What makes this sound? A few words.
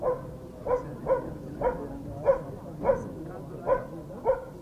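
dog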